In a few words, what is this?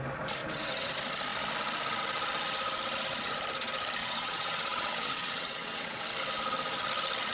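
wood lathe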